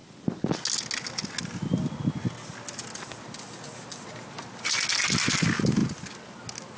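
Footsteps crunching on dry ground, with a few sharp knocks near the start; a crunchy burst about half a second in and a louder one lasting about a second around five seconds in.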